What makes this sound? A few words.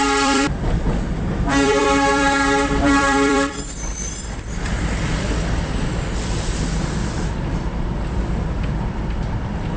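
train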